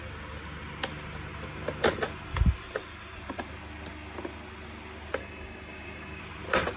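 Scattered sharp plastic clicks and knocks as a screwdriver pries at the plastic housing of an Electrolux UltraOne Z8810W vacuum cleaner while its air pressure hoses are being disconnected. There is a dull thump about two and a half seconds in, and the loudest click comes near the end.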